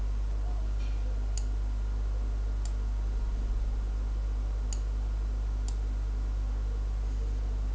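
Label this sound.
computer mouse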